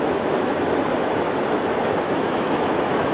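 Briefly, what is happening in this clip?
River rapids rushing over and between boulders: a loud, steady roar of white water.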